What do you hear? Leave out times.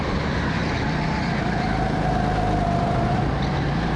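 Racing kart engine heard from the driver's seat, running hard and steadily, its pitch rising and dipping again and again with the throttle through the lap.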